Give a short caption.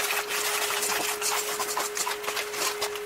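Wire whisk stirring thick batter in a stainless steel bowl.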